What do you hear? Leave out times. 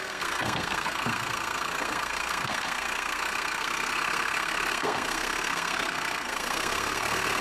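Engine idling steadily.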